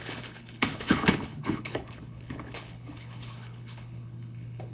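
Plastic hand-held lime squeezer clacking as small limes are pressed: a quick cluster of sharp clicks about half a second in, then it goes quieter.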